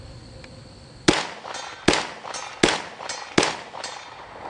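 Four shots from a Grand Power Stribog SP9A3 roller-delayed 9mm carbine, fired at a steady pace about three quarters of a second apart, each sharp report trailing off in an echo.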